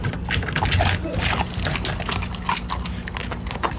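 A Doberman making a quick run of short, excited noises as it reaches up with its mouth open at raw food held above its head.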